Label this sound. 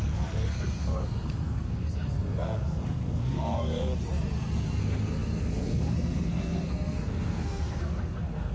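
car engine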